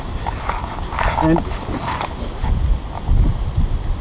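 Scattered clicks and clinks of rope-climbing gear (ascender, carabiners and rope) as a climber moves up a tree, over a low rumble on the microphone.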